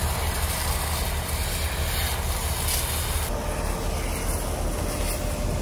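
Fire engines running steadily at a fire scene, a continuous low rumble; from about halfway through a brighter hiss joins it.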